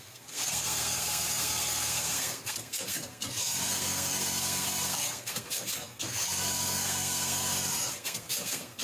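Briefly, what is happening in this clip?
Automatic rotor winding machine winding copper wire onto a small electric-motor rotor.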